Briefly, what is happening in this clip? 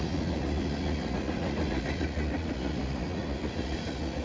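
Norfolk Southern freight train's covered hopper cars rolling past close by, a steady rumble and clatter of steel wheels on the rails.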